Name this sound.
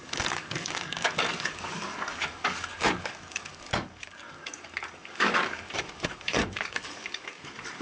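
hammer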